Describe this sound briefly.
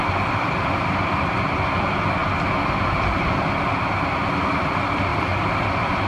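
Cream sauce with bacon, onion and mushrooms simmering in a frying pan: a steady bubbling hiss.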